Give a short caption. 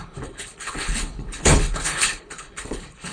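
Staffordshire bull terrier rummaging for the post at the front door: scuffling and rustling in short bursts.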